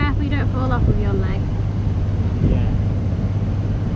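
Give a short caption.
Hot tub jets running: a steady pump-motor hum under churning, bubbling water close to the microphone.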